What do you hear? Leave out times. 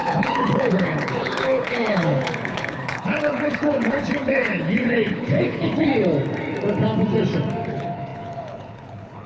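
Stadium PA announcer's voice echoing through the stadium, over cheering and scattered clapping from the stands.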